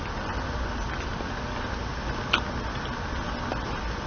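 A metal fork cutting through soft sponge cake clicks twice against the plate, about two and a half seconds in and again near the end, over a faint steady hum.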